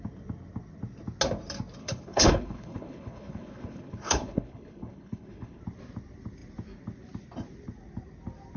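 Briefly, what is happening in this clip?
Metal cookware clanking in a kadai: a handful of sharp knocks.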